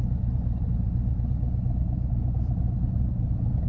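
Harley-Davidson V-twin engine running at a steady, even speed, a low rumble with no revving.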